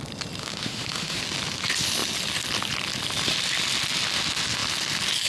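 Wood campfire crackling with scattered small pops, while creamy potato slices squeezed from a pouch land in a hot frying pan and begin to sizzle. The sizzling hiss gets louder about four and a half seconds in.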